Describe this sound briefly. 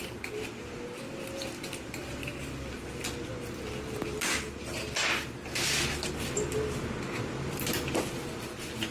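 Irregular clicks and knocks of hands and tools working on an LED TV as it is taken apart to reach its backlight.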